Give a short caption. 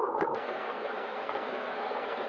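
Mountain stream water running over rocks in a steady rush.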